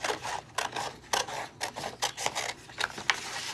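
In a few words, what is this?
scissors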